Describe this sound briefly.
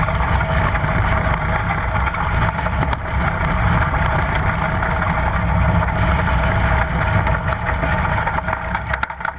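Strong wind buffeting the deck-mounted camera of a heeled racing sailboat in a broach, with rushing water and spray: a loud, steady rumble and hiss.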